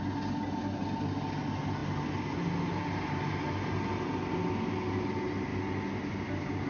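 Tracked rice combine harvester running close by while it harvests, its engine and threshing machinery making a loud, steady mechanical drone.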